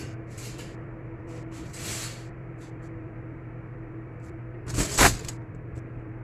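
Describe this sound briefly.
Spoons and their plastic wrapping handled as they are set into a cutlery case tray: rustles, clicks and knocks.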